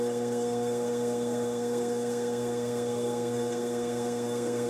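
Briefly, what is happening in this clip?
Electric potter's wheel motor running with a steady hum.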